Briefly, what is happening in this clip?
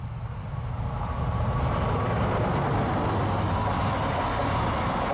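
Freight train approaching and passing close by.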